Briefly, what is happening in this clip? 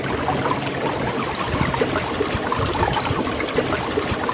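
Shallow stream water running and trickling, with small splashes as a hand dips a clear fish tank into the water to release the fish.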